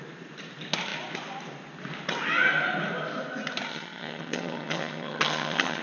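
Badminton rackets hitting a shuttlecock: sharp, separate pops about a second or more apart, echoing in a large gym hall.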